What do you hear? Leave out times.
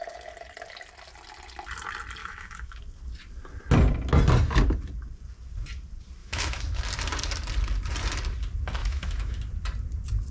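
Coffee poured from a carafe into a mug, rising in pitch as it fills.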